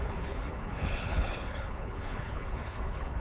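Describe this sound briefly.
Steady high insect chirring.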